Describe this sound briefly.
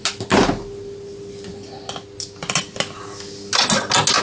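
Handling clicks and knocks from placing a thermometer's sensor cable inside a freezer compartment.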